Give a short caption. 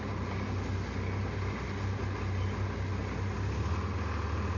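Engine of a Teledyne Princeton D-5000 truck-mounted forklift running steadily as it carries and lowers a pair of one-ton limestone quarry blocks.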